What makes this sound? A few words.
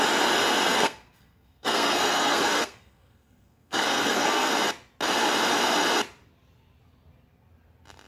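radio static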